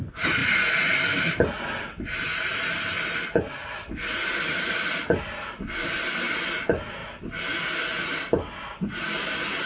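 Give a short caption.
A 16-inch Unique latex balloon being blown up by mouth.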